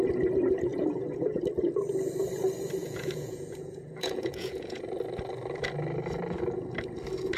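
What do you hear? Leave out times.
Diver breathing through a regulator, heard underwater.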